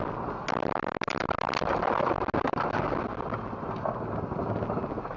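Car collision heard from inside a dashcam car: over steady road noise, a sudden loud burst of crunching, crackling noise starts about half a second in, lasts about two seconds and dies away.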